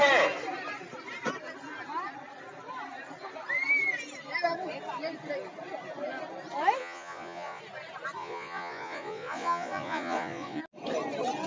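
Crowd chatter: many voices talking over one another, with one nearer voice loud at the very start. The sound cuts out for an instant about ten and a half seconds in.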